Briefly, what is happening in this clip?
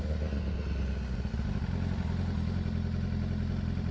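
BMW S1000RR sportbike's inline-four engine running under the rider while cruising slowly in city traffic. It makes a low, steady engine note with small shifts in pitch.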